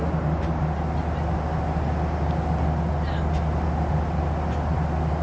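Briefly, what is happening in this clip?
Steady airliner cabin noise: a constant hum with a low drone from the engines and airflow.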